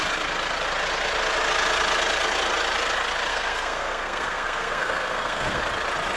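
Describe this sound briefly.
Volvo FH460 truck's 13-litre six-cylinder diesel idling steadily while parked, left running to cool the turbo.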